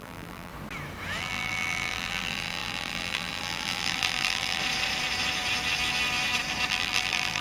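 Handheld electric mini rotary tool spinning up with a rising whine about a second in, then running at a steady pitch. From about four seconds in a grinding hiss joins as the bit works a small part, smoothing off a sharp edge.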